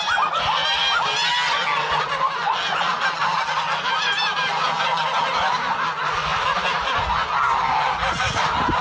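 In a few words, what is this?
goose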